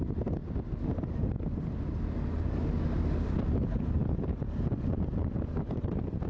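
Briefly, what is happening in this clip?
Steady engine and road rumble inside a passenger van's cabin, with wind buffeting the camcorder microphone.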